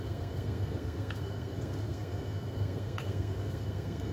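Steady low room hum with three faint soft ticks about a second and a half apart, as a silicone pastry brush dabs egg wash onto raw pie pastry on a baking tray.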